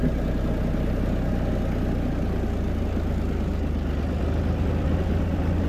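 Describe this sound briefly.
Diesel engine of a UTB 445 four-wheel-drive tractor running steadily at an even speed, with a strong low drone.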